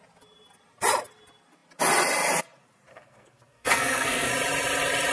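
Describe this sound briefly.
Power ratchet run in bursts, first short ones.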